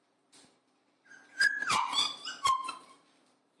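A toddler's high-pitched squeal, held and then falling in pitch, about a second in, crossed by a few sharp knocks.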